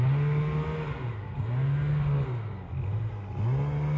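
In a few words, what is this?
snowmobile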